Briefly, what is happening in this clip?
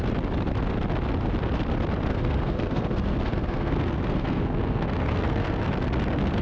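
Steady wind rush on the microphone of a Can-Am Ryker 900 three-wheeler riding at speed.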